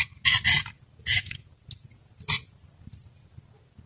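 Wire whisk beating a thin flour-and-water batter in a metal pot: a string of short, faint wet swishes and scrapes about twice a second, fading out over the last second or so.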